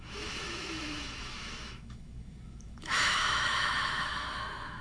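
A woman breathing out in two long, breathy sighs, the second louder and fading away.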